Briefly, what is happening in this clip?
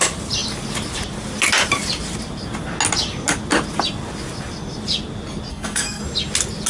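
Irregular metallic clinks and knocks of a socket wrench with a long extension working the kick-start arm bolt on a scooter engine, as the kick arm is being removed.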